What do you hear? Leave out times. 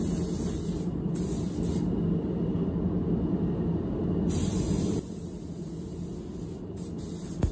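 Gravity-feed spray gun hissing as it lays silver metallic paint on a car fender, in several long passes broken by short pauses between trigger pulls, over a steady low rumble.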